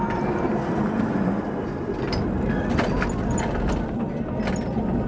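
Lisbon tram running along its rails, heard from on board: a steady low rumble with rattling and a few sharp clicks from the wheels and car body.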